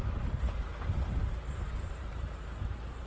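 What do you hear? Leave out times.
Lada XRAY's 1.6-litre 16-valve inline-four idling steadily, with wind buffeting the microphone.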